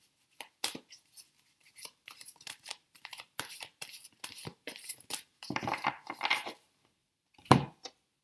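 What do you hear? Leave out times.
A deck of oracle cards being shuffled by hand, the cards flicking and slapping against each other in quick, irregular clicks.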